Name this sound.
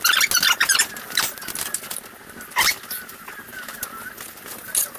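mitre saw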